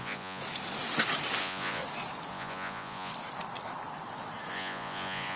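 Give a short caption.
A dog moving about in grass, rubbing and sniffing.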